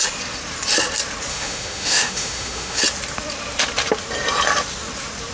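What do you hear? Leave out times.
A steel cleaver chopping on a wooden chopping board.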